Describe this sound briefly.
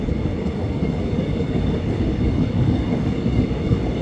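Mugunghwa-ho passenger coaches rolling past on the near track.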